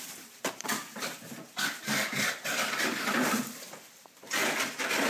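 Irregular scraping and rustling at an open chest freezer as frost and packed freezer snow are handled inside it, in uneven bursts with the loudest about three seconds in.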